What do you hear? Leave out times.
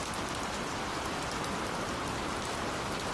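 Gentle rain falling steadily, an even hiss with scattered individual drops ticking through it.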